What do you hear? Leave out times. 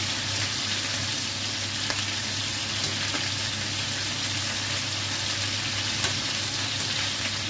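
Chicken pieces frying in hot oil in a pan with a steady sizzle. A few light clicks come from metal tongs against the pan as the pieces are turned.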